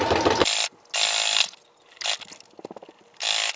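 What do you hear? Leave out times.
Brother XR3340 computerized sewing machine running at speed, stitching through the paper journal pages with a fast, even needle rhythm over a motor whine.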